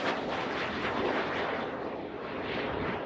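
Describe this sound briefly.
A small jet aircraft flying past, its high whine falling in pitch as it goes by. After an abrupt change, a single-engine propeller aerobatic plane makes a low pass, its engine note dropping in pitch as it passes.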